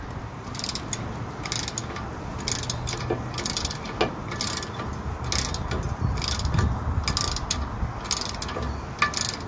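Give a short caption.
Ratchet wrench clicking in short irregular runs as a nut is tightened on a bolt that presses a rust-stuck brake rotor off the hub.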